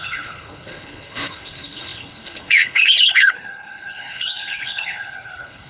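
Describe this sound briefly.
Red-whiskered bulbul singing.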